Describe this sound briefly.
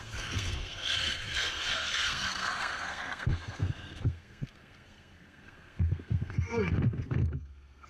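Motorcycle crash aftermath picked up by the rider's body-worn camera.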